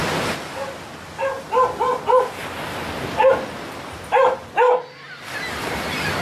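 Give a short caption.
Surf washing steadily on a beach.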